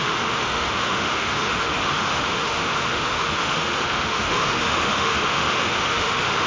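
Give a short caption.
Turbojet engine of a TMS-65 decontamination truck blasting out a plume of spray: a loud, steady, hissing rush that keeps on without a break.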